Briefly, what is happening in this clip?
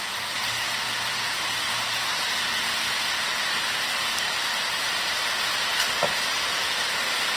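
HO scale model freight trains rolling along the track, a steady hiss of wheels on rails and running motors.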